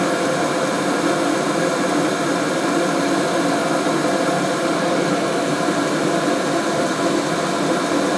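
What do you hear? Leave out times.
Hcalory HC-A01 portable all-in-one diesel heater running steadily: its blower and burner make a constant hum with several steady tones.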